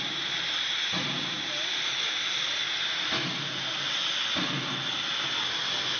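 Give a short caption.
Northern Pacific No. 924 steam locomotive venting steam low at the front around its cylinders: a loud, steady, high hiss. A lower rumbling sound swells and fades underneath it several times.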